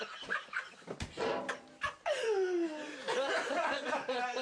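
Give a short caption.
People laughing hard in quick, rhythmic pulses.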